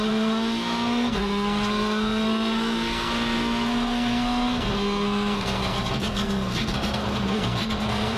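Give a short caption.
Mini John Cooper Works WRC's 1.6-litre turbocharged four-cylinder engine, heard from inside the cockpit, driven hard on a rally stage. The revs climb in each gear and drop at each quick shift, over and over.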